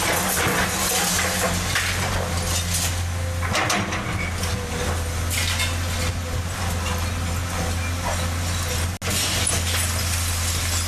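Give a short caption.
Heavy diesel earthmoving machine running steadily, with scattered clanks and knocks.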